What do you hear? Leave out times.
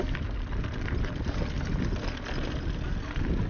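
Mountain bike being ridden along a dirt trail: wind rumbling on the microphone, with sharp clicks and rattles from the bike over the ground.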